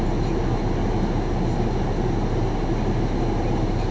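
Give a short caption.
Steady, unchanging hum and rush of a stationary car heard from inside the cabin, its engine idling.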